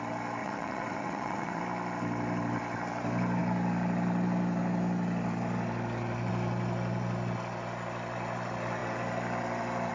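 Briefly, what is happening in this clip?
Lamborghini Huracán's 5.2-litre V10 idling through its quad exhaust tips, a steady deep note that shifts a little in tone a few times.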